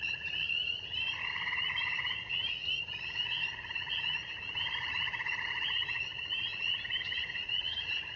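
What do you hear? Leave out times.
A dense spring marsh frog chorus: spring peepers making a steady, high, unbroken peeping.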